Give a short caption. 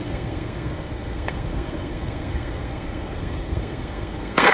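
Ruger Mark I .22 rimfire semi-automatic pistol firing about eight sharp single shots at irregular intervals: two pairs close together, a quick run of three or four, and long gaps in between. The somewhat neglected pistol had a few malfunctions on this magazine.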